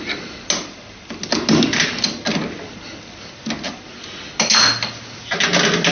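Scattered light metallic clicks and knocks as a bent piece of scrap metal rod is fitted into a lathe's three-jaw chuck and the chuck is handled. The loudest knock comes nearly four and a half seconds in, followed by a short run of smaller clicks.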